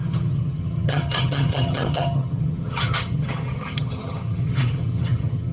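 Beverly Hills Fan Co. Trout ceiling fan running, its motor giving a steady low hum. About a second in there is a quick run of about six sharp, slightly ringing clicks, and a few fainter clicks follow shortly after.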